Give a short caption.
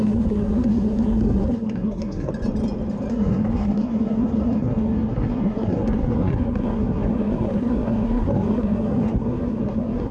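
Steady wind rush and low rumble over the microphone of a camera riding on a racing bicycle at speed.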